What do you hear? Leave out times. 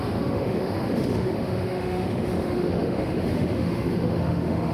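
JR East 211 series electric train (set N326) running, heard from on board: its motor whine falls steadily in pitch as the train slows, with a low hum and a few clacks of the wheels over rail joints.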